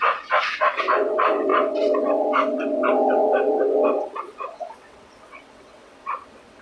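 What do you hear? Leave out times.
Chickens clucking in quick, repeated short notes.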